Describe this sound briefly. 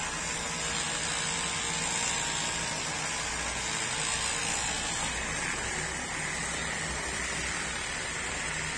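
Corded electric hair clipper running steadily while cutting a man's hair.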